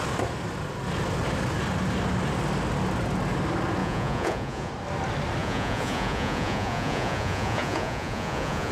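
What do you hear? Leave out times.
Steady street traffic: motorbike engines and road noise, with a few light clicks and knocks.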